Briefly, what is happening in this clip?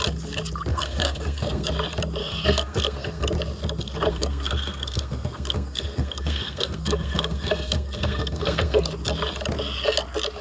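Water lapping and knocking against the hull of a small fishing boat, with many small clicks and knocks over a steady low rumble.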